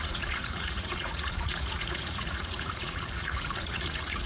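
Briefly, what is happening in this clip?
Water trickling and dripping steadily into a garden koi pond, a continuous splashing hiss with many small drips.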